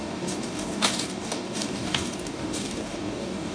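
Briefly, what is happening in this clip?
Handling noise from a flexible gooseneck phone holder being bent and turned in the hands: scattered light clicks and taps.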